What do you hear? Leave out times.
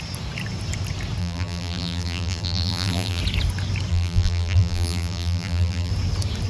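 Small birdbath fountain bubbling and splashing water over rocks, with house sparrows chirping.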